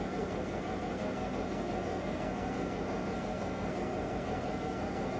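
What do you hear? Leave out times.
Two ALCO RS-3 diesel-electric locomotives idling steadily, their V12 ALCO 244 diesel engines running at a constant low idle.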